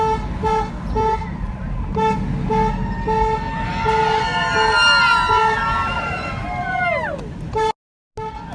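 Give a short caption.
Car horn honking in a quick run of short toots.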